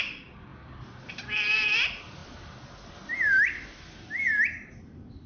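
Alexandrine parrot calling twice, then giving two short whistles about a second apart. Each whistle dips and then rises sharply.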